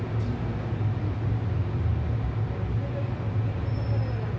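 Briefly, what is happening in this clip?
Inside an MTR M-Train electric carriage: the traction motors' whine falls slowly in pitch through several tones as the train slows under electric braking. Underneath runs a steady low rumble of the wheels on the track.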